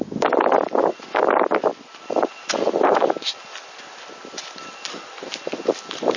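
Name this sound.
footsteps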